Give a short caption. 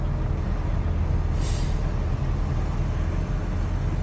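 Heavy diesel dump truck engines running steadily while tipping loads of dirt, with about five short, sharp air-brake hisses spread through.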